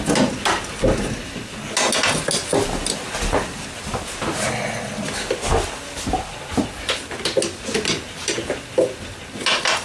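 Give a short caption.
Scattered clicks, taps and knocks of hands and a tool working on a washing machine's drum motor while a carbon brush is being removed.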